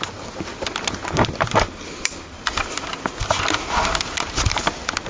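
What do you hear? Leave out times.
Handling noise from a camcorder being grabbed and swung: a quick run of uneven clicks, knocks and rustles.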